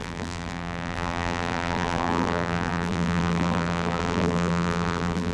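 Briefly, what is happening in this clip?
A car passing on the road.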